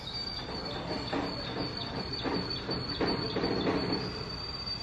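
A steady high-pitched machine whine over a hissing rush that swells a few times, from shop machinery running.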